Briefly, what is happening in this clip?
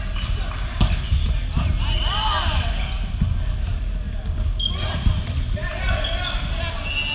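Indoor volleyball play on a hardwood gym floor: sharp thumps of the ball being hit and landing, brief high squeaks of sneakers on the court, and players' voices calling out over the low hum of a large hall.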